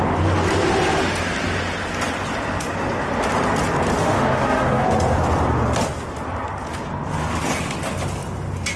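Willow rods rustling and scraping against each other as a willow basket is woven and handled, over a steady low hum, with scattered clicks. A sharp knock comes about five and a half seconds in, and after it the sound is quieter.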